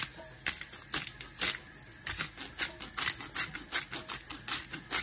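Hand-twisted pepper mill grinding black pepper, a crunching click with each twist of the head, about two to three strokes a second.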